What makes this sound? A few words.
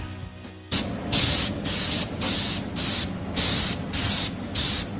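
spray gun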